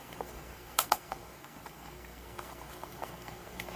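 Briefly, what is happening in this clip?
Scattered light clicks and taps of small metal fishing-reel parts being handled: the silver Gomexus power knobs and the reel handle they fit. The clicks come irregularly.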